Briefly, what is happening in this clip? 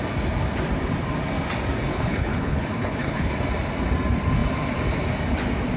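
London Underground S8 Stock Metropolitan line train running across a steel girder bridge, a steady rail noise with occasional sharp wheel clicks over rail joints.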